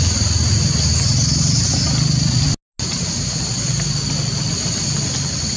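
Steady high-pitched insect chorus with a low rumble underneath; the sound cuts out for a moment about three seconds in, then carries on slightly quieter.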